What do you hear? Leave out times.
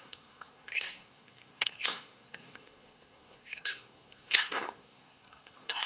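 Zippo-style windproof lighters being handled: metal cases rubbing and knocking in the fingers.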